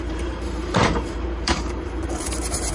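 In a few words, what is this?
scrub brush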